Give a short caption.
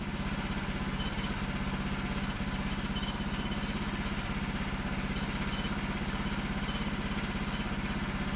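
The gasoline engine of a portable bandsaw sawmill running steadily.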